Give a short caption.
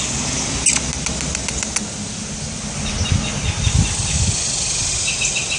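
Outdoor ambience: short, rapid chirping trills come and go several times.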